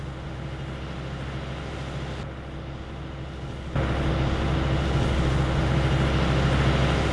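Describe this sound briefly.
Tractor engine running steadily as it pulls a crop sprayer, heard in several shots with the level jumping between them.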